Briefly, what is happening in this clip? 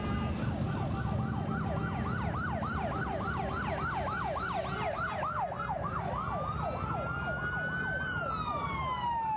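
A procession of motorcycles rumbling past.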